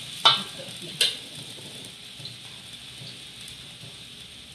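Diced potato filling frying in a wok, with a steady sizzle. A spatula knocks sharply against the wok twice in the first second or so as it is stirred.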